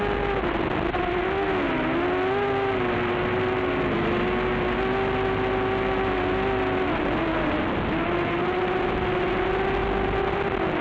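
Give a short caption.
FPV racing quadcopter's motors whining as it flies laps, the pitch constantly swooping up and down with throttle through the turns, over a rough low rumble.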